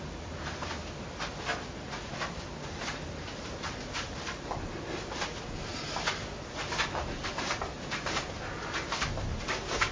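Soft, irregular footsteps and shuffles of sock feet on a rug and floor, a man walking with a resistance band around his legs; the steps get louder from about halfway through as he comes closer.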